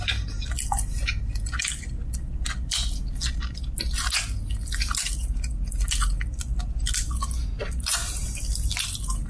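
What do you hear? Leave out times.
Close-miked chewing and wet lip-smacking as a man bites and eats sauced chicken drumsticks by hand: irregular clusters of sharp, crackly mouth clicks with a few short lulls.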